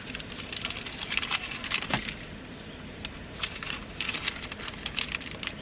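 Irregular rustling, crinkling and clicking as things are handled inside a car, over the steady low rumble of the running car.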